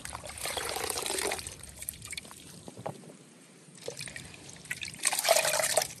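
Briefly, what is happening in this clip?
Water trickling from a clay jug into a metal pot and splashing as hands wash wild mushrooms in it. It comes in stretches.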